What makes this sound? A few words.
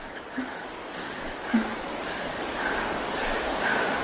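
rain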